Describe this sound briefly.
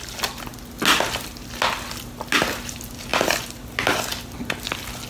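Metal spoon clacking and scraping against the sides of a plastic bowl while stirring thick potato salad.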